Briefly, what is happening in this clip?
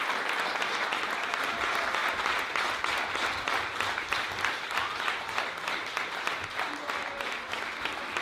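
Live audience applauding in a hall: dense, sustained clapping.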